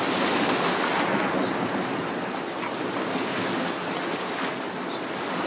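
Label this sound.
ocean waves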